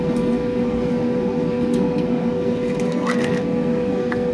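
A shot of blue curaçao being poured into a glass, over a steady low hum.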